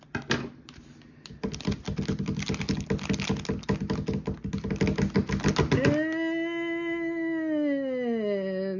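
Foil mystery pin pouch crinkling and rattling in the hands as it is cut open and a pin is pulled out, a dense run of quick clicks and crackles. Then a long, drawn-out "hmm" from a woman that falls in pitch as she puzzles over the pin.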